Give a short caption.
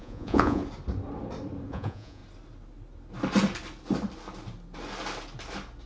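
Handling noises on a tabletop: scattered knocks and bumps with rustling in between.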